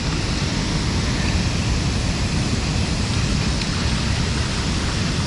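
Wind buffeting the microphone in a steady low rumble, over the even rush of a flowing river.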